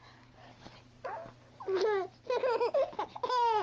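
Baby giggling and babbling in short high-pitched bursts, starting about a second in and getting louder toward the end.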